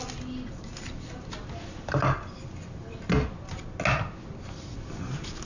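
Three short taps of trading cards and clear plastic card holders being set down on a tabletop, spread over about two seconds, with near silence around them.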